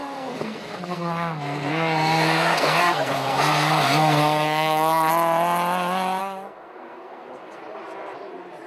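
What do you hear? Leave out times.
Rally car engines at high revs, pitch climbing through the gears and dropping sharply on downshifts, with the revs swinging up and down in quick waves through corners.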